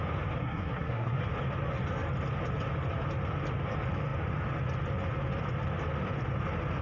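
A ferry's engine running steadily under way: a constant low drone with a faint steady whine above it.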